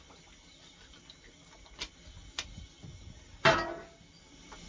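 A couple of light clicks, then one loud metallic clank with a brief ring about three and a half seconds in: the steel firing shovel being moved and knocked against the locomotive's ironwork at the firehole.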